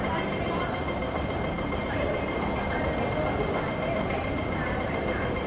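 Railway station platform ambience: a steady rumble of machinery and crowd with a constant thin high whine and faint voices.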